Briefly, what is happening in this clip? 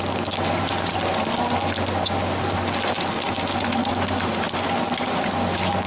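Eating sounds at the table.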